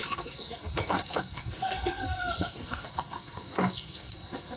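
A few sharp knocks of tin cans being set down on a table, the loudest just at the start and again near the end. A chicken clucks in the background about two seconds in, with faint bird chirps.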